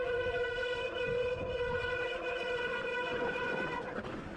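Mountain-bike disc brakes squealing under braking on a descent, several shrill tones sounding together in a loud, steady howl that eases slightly near the end. The brakes are soaked and muddy, the usual cause of such squeal.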